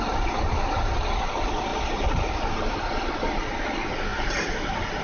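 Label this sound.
steady noise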